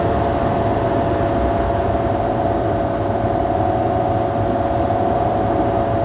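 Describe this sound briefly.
Overhead crane running in a steel workshop hall.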